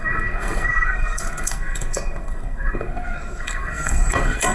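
A steel spoon scraping and clicking against a plate as a spoonful of chocolate cake is scooped, a cluster of sharp clicks about four seconds in with the loudest just before the end. Distant children's voices at play go on behind.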